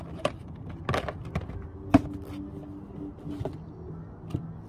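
Handling clatter of a plastic novelty telephone being put into a cardboard shoebox and the lid being put on: a string of irregular knocks and clacks, the loudest about two seconds in.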